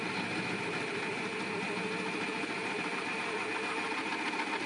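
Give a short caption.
Bench pillar drill (Lidl Parkside PTBMOD 710 B2) running at 500 rpm, a 12 mm twist bit cutting steadily through steel flat bar that has a pilot hole.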